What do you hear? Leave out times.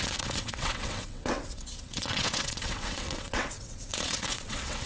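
Blocks of dyed gym chalk snapped and crushed by hand.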